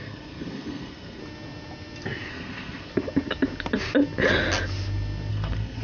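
Someone gulping soda straight from a large plastic bottle: mostly quiet, then a quick run of sharp clicks and gulps about three to four and a half seconds in.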